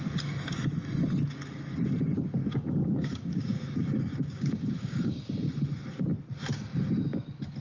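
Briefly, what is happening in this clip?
Police body-camera audio: steady rumbling and rustling from clothing brushing the microphone and freeway traffic, with scraping and clatter of handling at the open door of a police car.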